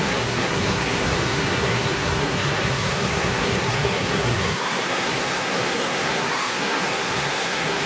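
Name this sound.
river weir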